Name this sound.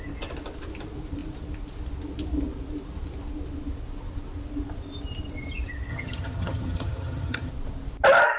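rooster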